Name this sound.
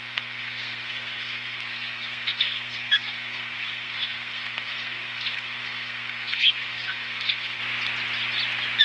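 osprey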